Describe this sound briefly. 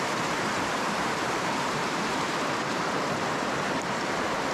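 River water rushing over shallow rocky rapids in a steady rush.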